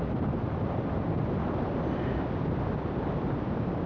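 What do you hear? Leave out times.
Airflow rushing over the microphone of a paraglider pilot in flight, with a variometer's short beeps.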